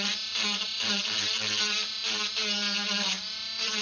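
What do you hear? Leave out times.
Handheld rotary tool grinding into the plastic casing of a Dallas real-time-clock chip, cutting down toward the embedded battery's metal. The motor runs with a steady whine that dips and recovers several times as the bit bites into the plastic.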